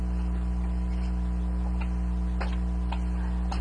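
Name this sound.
hum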